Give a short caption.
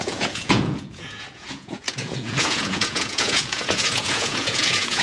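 A dog rooting and digging in dirt and loose wood debris, with scratching, scraping and many short knocks of wood.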